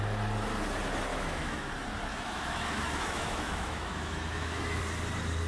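Street traffic: vehicle engines running close by as a steady low hum over road noise, and a motor scooter's engine coming up louder near the end.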